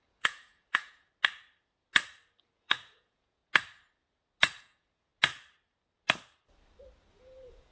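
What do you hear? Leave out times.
A small hatchet chopping wood.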